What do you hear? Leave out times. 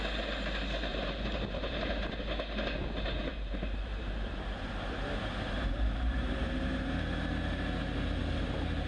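A Class 390 Pendolino electric train rushing through the station.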